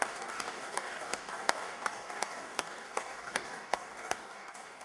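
Audience applauding, with one clapper close to the microphone standing out at nearly three claps a second; the applause thins out toward the end.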